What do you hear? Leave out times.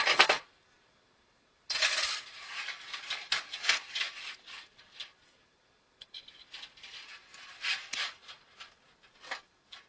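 Galvanized fence wire being handled and pulled off a small spool to loop through the hemmed edge of camo netting. Scattered metallic clinks, rattles and rustling come in short clusters, with a few sharp clicks.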